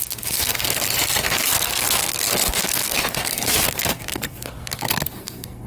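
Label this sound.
handling noise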